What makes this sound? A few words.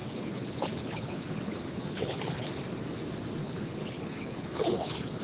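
ambience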